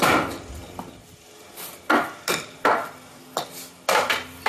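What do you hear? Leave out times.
An irregular run of sharp knocks and clacks: thrown balls striking books standing on a wooden table and metal stepladders, and the books toppling onto the table and the concrete. Some hits come singly and some in quick clusters.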